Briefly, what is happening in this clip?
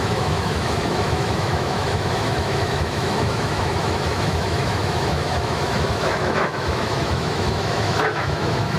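Steam locomotive B3 No.130 running under way, heard loud from inside its cab: a steady, dense rumble and rush of the moving engine, with a few short knocks while the fireman works the firebox with the shovel.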